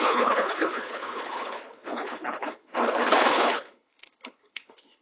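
Electric sewing machine stitching a seam: it runs for about two seconds, then in two short spurts as the seam reaches its end, followed by a few faint clicks.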